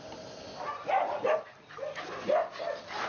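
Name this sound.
dog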